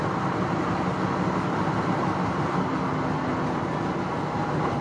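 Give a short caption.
Ride noise inside a Frankfurt VGF Pt-type tram car under way: a steady rumble of wheels on the rails.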